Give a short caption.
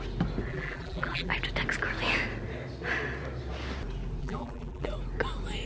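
A girl whispering close to the microphone in short, breathy phrases.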